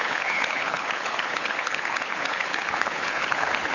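Audience applauding steadily, a dense clatter of many hands clapping at once.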